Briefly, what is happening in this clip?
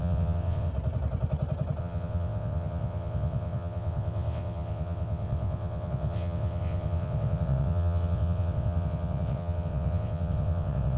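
Small boat engine running steadily, its rapid firing pulses holding an even pace.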